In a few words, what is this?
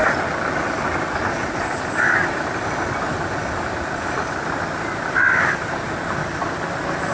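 crow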